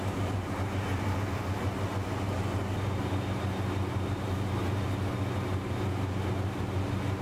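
Loud, steady low machine hum with a few steady overtones, from motor-driven food-stand equipment running without a break.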